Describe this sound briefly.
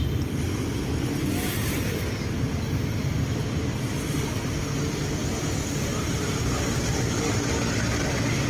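Steady low rumble of outdoor background noise, without speech.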